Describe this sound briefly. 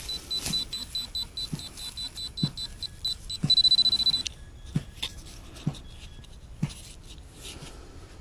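Metal detector beeping with a high tone.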